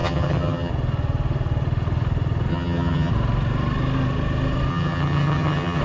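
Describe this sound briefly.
Suzuki Gixxer's single-cylinder engine running steadily at low speed, heard from the rider's seat while riding a dirt track.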